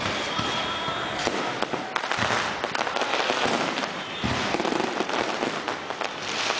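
Fireworks display going off: a dense run of bangs and crackling stars, with a brighter, hissing crackle building near the end.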